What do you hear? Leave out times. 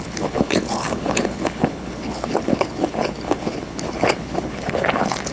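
Close-miked eating of a nori-wrapped rice ball (onigiri): bites and chewing with many small, irregular crunches and crackles of the seaweed sheet.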